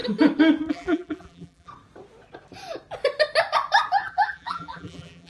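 A young child laughing and giggling in two bouts, a short one at the start and a longer, high-pitched run of quick laughs from about two and a half seconds in.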